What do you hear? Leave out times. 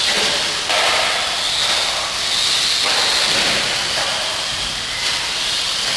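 Several electric radio-controlled off-road buggies running on an indoor dirt track: a steady high motor whine and tyre hiss that swells and fades as the cars pass, with about five sharp knocks.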